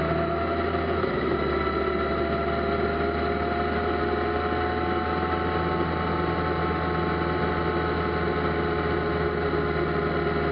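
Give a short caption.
Kawasaki ZZR1400's inline-four engine running at steady cruising revs.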